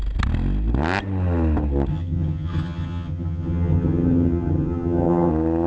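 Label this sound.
car exhaust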